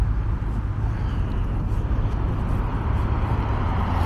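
Steady low vehicle rumble with no separate events, the kind heard from a car rolling slowly.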